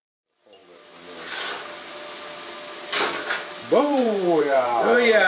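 Titanium Plasma 45 plasma cutter cutting steel plate: a loud steady hiss that starts suddenly about a second in, with a sharp crack about three seconds in, after which it grows louder. A man's voice talks over it during the last two seconds.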